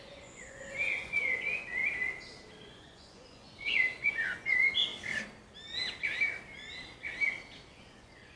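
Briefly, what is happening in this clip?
A songbird singing.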